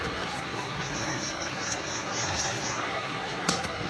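Barber's scissors snipping at a beard, a few light clicks with a sharper snip near the end, over a steady hiss. A run of about eight quick high chirps sounds in the background between about one and three seconds in.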